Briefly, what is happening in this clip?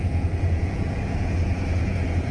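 Freight train of covered hopper cars rolling past: a steady low rumble of wheels on rail.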